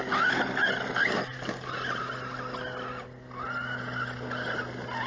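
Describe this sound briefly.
JLB Racing 21101 RC truggy's brushless motor whining up and down in pitch in short throttle bursts, with tyres scrabbling and skidding on dirt. A steady low hum runs underneath for the first two-thirds and stops abruptly.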